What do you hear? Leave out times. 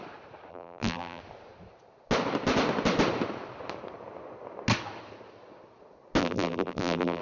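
A 250-shot fan-pattern firework cake of 1 to 1.25 inch tubes firing continuously.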